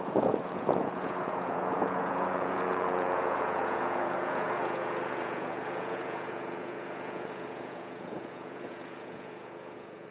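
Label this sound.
riding mower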